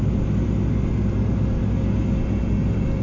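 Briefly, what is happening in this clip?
A recovery truck's engine running steadily through the pull-out.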